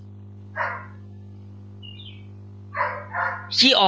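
Steady low electrical hum through a pause in a man's speech, broken by a few short faint noises about a second in and around three seconds. Speech starts again near the end.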